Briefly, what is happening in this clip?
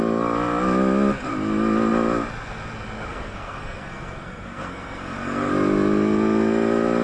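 150 cc bucket race motorcycle's engine heard onboard on a track: revs climb under acceleration and hold high.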